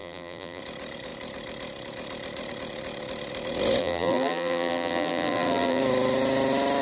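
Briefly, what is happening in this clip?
Stihl MS 192 top-handle two-stroke chainsaw engine running rough and unsteady at idle.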